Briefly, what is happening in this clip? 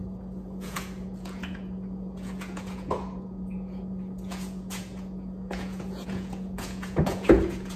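Scattered clatter and knocks of kitchen containers and utensils being handled and set down on a countertop.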